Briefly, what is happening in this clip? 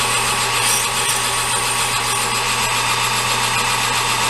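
Metal lathe running steadily under power while turning down a metal billet: a constant motor and gear whine with several fixed tones over an even hiss.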